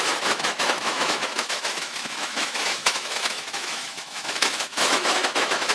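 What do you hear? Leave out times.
Pink and white tissue paper rustling and crinkling as the sheets are handled and tucked into a woven basket.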